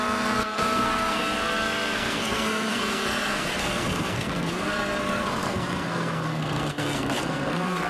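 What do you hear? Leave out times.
Classic Mini race car's four-cylinder engine, heard from inside the cockpit, pulling hard through the gears.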